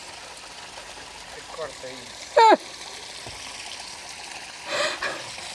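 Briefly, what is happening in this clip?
Steady trickle of water from a small garden water feature.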